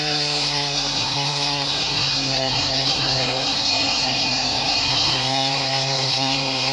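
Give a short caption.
Two-stroke chainsaw held at full throttle, ripping lengthwise along a log to mill lumber. The steady engine note sags and recovers a few times as the chain loads up in the cut.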